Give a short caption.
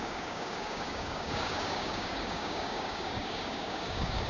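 Steady wind rushing through the trees.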